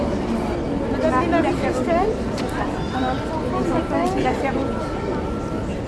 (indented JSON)
{
  "title": "hall 4 aeroport de marignane marseille",
  "latitude": "43.45",
  "longitude": "5.22",
  "altitude": "6",
  "timezone": "Europe/Berlin"
}